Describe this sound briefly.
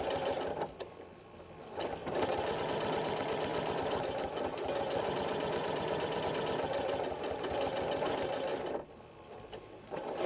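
Janome Continental M8 sewing machine stitching fast in free-motion quilting under its Accurate Stitch Regulator, which sets the stitch speed by how fast the fabric is moved.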